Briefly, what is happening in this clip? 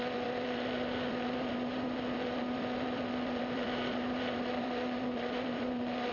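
E-flite Apprentice RC trainer plane's electric motor and propeller running at a steady pitch in flight, heard up close from on board, with wind rushing over the microphone.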